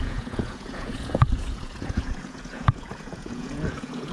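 Hikers' footsteps along a forest trail and log, with a few sharp footfalls about a second and a half apart, over a faint steady trickle of creek water.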